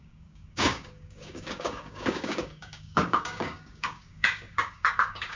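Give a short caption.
Knocks and clatter of hard objects being handled and set down.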